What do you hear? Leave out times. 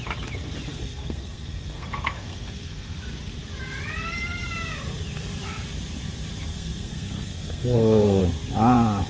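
Chickens calling in the background.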